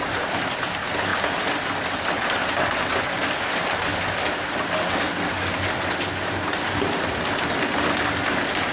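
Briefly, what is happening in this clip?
Steady rain falling, with scattered close drops ticking sharply over the even hiss of the downpour.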